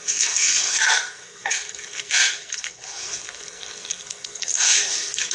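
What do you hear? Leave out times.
Noodles being slurped from a plate.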